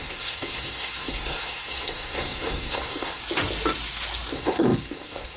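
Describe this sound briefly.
Pork belly sizzling steadily on a grill plate over a portable gas burner, with occasional sharp clinks and knocks of utensils against the grill and dishes.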